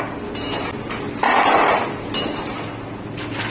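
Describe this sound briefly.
Crispy double-fried potato fingers tipped from a steel ladle onto a ceramic plate.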